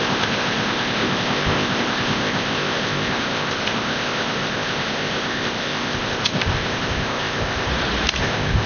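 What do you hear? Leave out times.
Steady, loud rush of water, with occasional sharp ticks scattered through it.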